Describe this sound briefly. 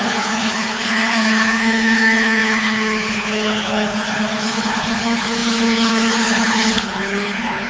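Several tuned two-stroke racing scooters revving hard around the track. Their high engine notes climb and drop over and over as they accelerate, brake and pass by, over a steady low hum.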